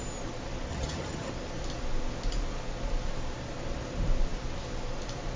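A few faint, scattered computer mouse clicks over near-silent room tone.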